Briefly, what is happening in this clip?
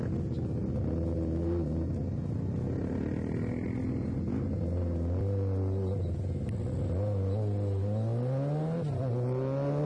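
The 2005 Yamaha R6's 600 cc inline-four engine runs as the bike is ridden.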